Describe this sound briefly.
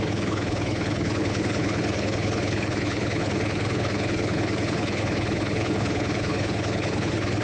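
Diesel tractor engine idling steadily, with an even, unbroken running note.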